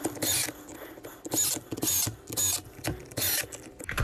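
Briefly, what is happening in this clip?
Screws being fastened into a Traxxas X-Maxx RC truck chassis: a run of sharp clicks and ratcheting.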